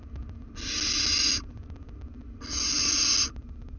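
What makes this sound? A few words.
barn owl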